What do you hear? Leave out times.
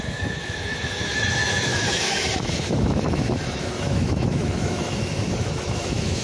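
Leo Express Stadler FLIRT electric multiple unit running through the station at speed, its noise growing as it approaches.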